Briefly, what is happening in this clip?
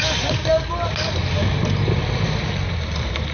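Low, steady rumble of a ten-wheeler truck's engine moving slowly under the load of an excavator, with several sharp knocks and clicks close by.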